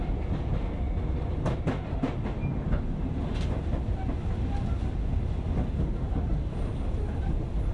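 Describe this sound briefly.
Sotetsu old 7000 series electric train running, heard from inside the carriage: a steady low rumble of wheels and running gear, with scattered clicks from rail joints.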